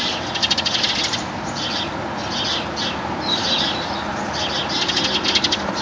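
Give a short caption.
Small birds chirping in short, irregular bursts of high calls, over a steady background hiss.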